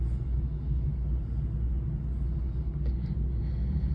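A steady low rumble with a faint even hum over it.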